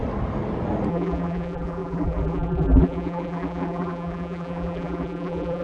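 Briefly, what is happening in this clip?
A steady low mechanical hum over a constant rumble.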